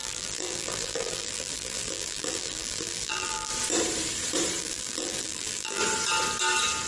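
Metal spoon scraping and knocking against a metal pot while stirring onions and tomatoes frying in oil, about a dozen strokes, the pot ringing briefly after each. A steady sizzle of the oil runs underneath.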